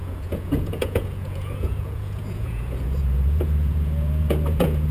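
Knocks and clicks of a person climbing into a biplane's open cockpit, over a steady low engine hum that gets louder about three seconds in; the biplane's own engine is not running.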